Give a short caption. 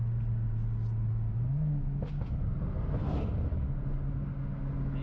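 BMW 335i's N54 3.0-litre inline-six, converted to a single turbo, heard from inside the cabin running at steady revs.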